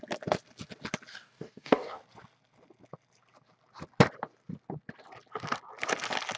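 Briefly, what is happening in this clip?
Rustling, tearing and crinkling as a sealed hockey card box is opened and its packs are taken out and stacked.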